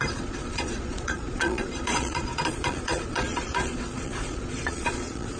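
A spatula tapping and clicking against a nonstick frying pan, a string of light irregular clicks about two a second.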